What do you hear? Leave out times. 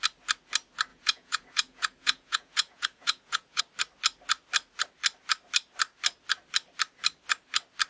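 Alarm clock ticking.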